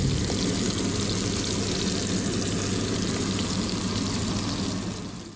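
Small whole fish frying in oil in a pan, with a steady sizzle that fades out near the end.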